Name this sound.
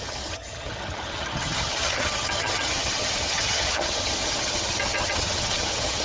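wok frying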